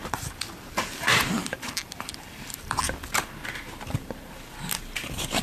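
Plastic blister packaging and paper backing of a microSD card being handled and pulled at by hand: scattered crinkles and clicks, the loudest about a second in.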